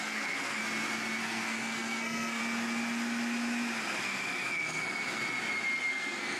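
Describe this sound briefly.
2012 Mazda MX-5's four-cylinder engine pulled slowly up through its revs on a chassis dynamometer, with a whine that climbs steadily in pitch.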